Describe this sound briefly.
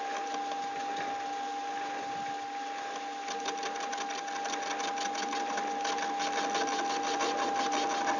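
Metal lathe running with a steady whine of its motor and gearing while a cutting tool faces a mild steel workpiece, with a fine continuous crackle from the cut.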